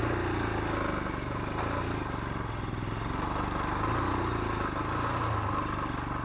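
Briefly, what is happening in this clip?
Royal Enfield Himalayan's single-cylinder engine running under load on rough off-road ground, with the throttle opening and easing.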